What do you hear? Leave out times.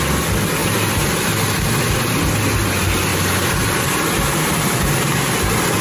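Small stream cascading over rocks: a steady rush of running water, with an uneven low rumble underneath.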